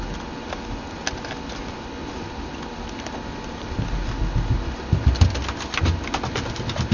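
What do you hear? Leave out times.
Handling noise from a small model locomotive chassis being reassembled: light clicks of small plastic and metal parts.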